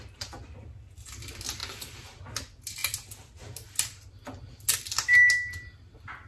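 Raw prawn shells crackling and clicking as they are peeled and pulled apart by hand, in several spells of crisp rustling with sharp ticks. About five seconds in, a short steady high beep sounds once.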